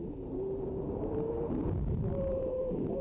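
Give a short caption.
Wind rushing and buffeting over a rocket's onboard camera as it descends, with a wavering whistle from the airflow that glides up and down in pitch.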